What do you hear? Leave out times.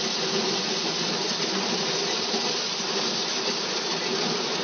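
Motor-driven corn sheller running steadily while shelling maize cobs: a loud, dense rattle of cobs and kernels inside the metal housing, with a steady hum underneath.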